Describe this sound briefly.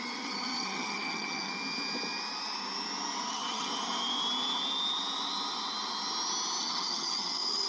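Helicopter turbine engines spooling up.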